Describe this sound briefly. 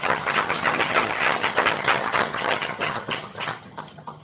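Audience applauding.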